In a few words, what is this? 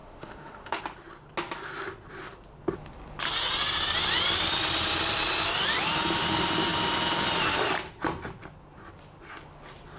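power drill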